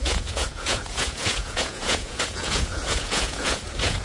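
Quick footsteps crunching through dry fallen leaves, about three steps a second, crackling with each stride.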